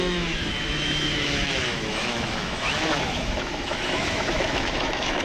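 Electric motor and propeller of an FMS 2000mm DHC-2 Beaver RC model taxiing, its whine rising and falling in pitch as the throttle is worked, near the start and again about two and a half seconds in, over steady wind noise.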